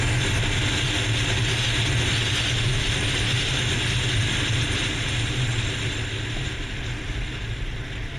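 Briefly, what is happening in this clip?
Dual-sport motorcycle running at speed on a gravel road: a steady engine drone mixed with mechanical rattling and road noise.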